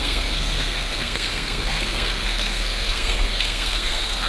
中路坑溪, 埔里鎮桃米里 - The sound of water streams
The sound of water streams, Chicken sounds
Puli Township, Nantou County, Taiwan, April 2015